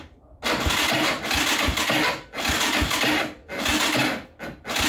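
Bashan 200 cc ATV engine cranked by its electric starter in about five short bursts, turning over without catching.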